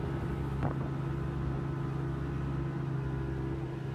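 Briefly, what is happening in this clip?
Boat engine running steadily under way, holding an even pitch.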